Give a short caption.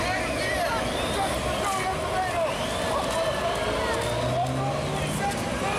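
Police motorcycles and patrol cars pulling away and riding past in a column, their engines running steadily.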